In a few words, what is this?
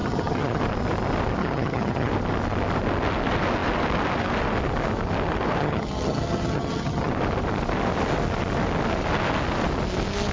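drone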